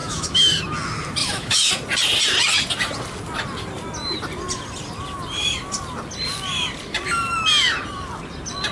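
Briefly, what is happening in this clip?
A flock of black-headed gulls calling with short, repeated cries as they crowd in to be fed.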